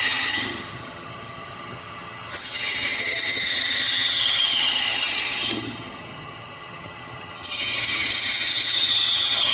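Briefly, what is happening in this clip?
Retrofitted CNC lathe running a repeated machining cycle on a small rod held in its chuck.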